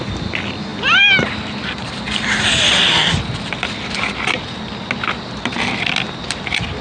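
A cat meows once, a short call that rises and falls in pitch about a second in. It is followed by about a second of harsh rasping noise, then scattered small clicks and rustles.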